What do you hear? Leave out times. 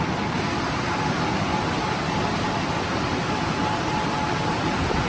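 Istobal M'NEX 22 rollover car wash's dryer blowers running, a steady rush of air with a faint high whine.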